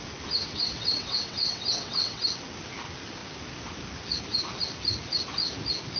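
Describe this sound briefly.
A bird chirping over faint background hiss.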